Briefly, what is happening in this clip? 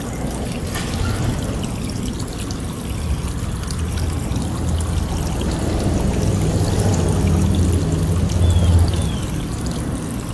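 Small rock waterfall trickling steadily into a backyard goldfish pond.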